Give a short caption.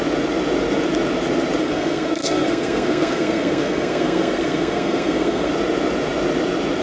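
Scattered metallic clinks and knocks as a magnetic-base TIG torch holder and a TIG torch are handled against a steel welding table, over a steady low hum.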